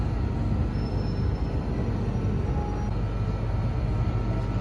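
Steady low mechanical hum and rumble, with a few faint steady whines above it and no change in level.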